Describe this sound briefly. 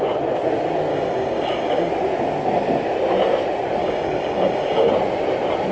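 LGB garden-scale model trains running on the track.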